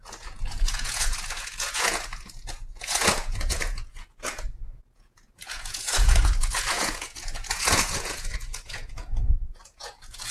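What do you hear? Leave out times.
Foil wrappers of 2021 Topps Series 1 baseball card packs being torn open and crinkled by hand, in repeated bursts with short pauses between, as cards are pulled out and stacked.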